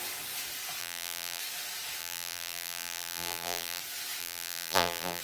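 Fettuccine and asparagus sizzling in a frying pan, a steady soft hiss. Near the end comes a sharp knock, followed by a lighter one.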